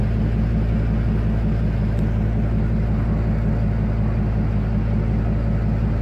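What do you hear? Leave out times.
Vehicle engine running steadily, an even low hum that does not change.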